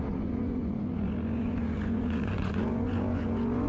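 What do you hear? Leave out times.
ATV engine running under load off-road. Its revs rise and fall again and again as the throttle is worked.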